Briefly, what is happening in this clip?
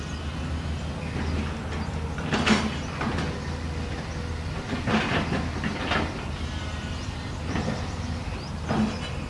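Diesel engine of a backhoe excavator running steadily while it digs and clears brush, with irregular knocks and clanks from the work.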